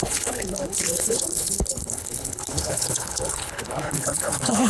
Sound effects > Human sounds and actions
Frizzy Pazzy Sprinkler Chewing Gum Mouth Exploding
Sprinkler Chewing Gum
bubblegum, frizzypazzy, human, mouth, raw, sprinkler, unprocessed